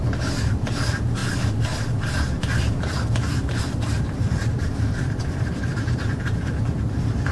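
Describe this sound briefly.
Stir stick scraping and rubbing around the sides and bottom of a small cup of mixing resin.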